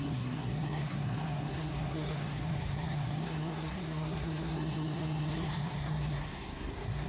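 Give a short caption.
AGROTK H15 mini excavator's engine running steadily while the machine is driven on its tracks and the boom is worked.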